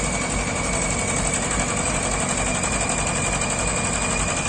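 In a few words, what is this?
crane engine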